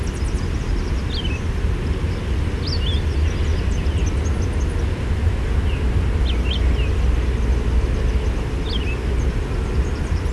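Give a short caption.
A steady low outdoor rumble, growing a little louder.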